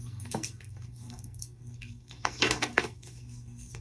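Eyeshadow palette and its packaging being handled: faint clicks, taps and rustles, with a louder brief rustle about two and a half seconds in, over a low steady hum.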